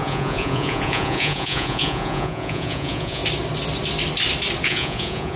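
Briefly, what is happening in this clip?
Shower running, its water spraying and splattering on tiles.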